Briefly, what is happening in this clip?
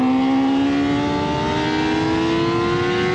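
Kawasaki ZX-10R's inline-four engine heard onboard at track speed, its pitch climbing, falling and stepping with throttle and gear changes, over constant wind rush.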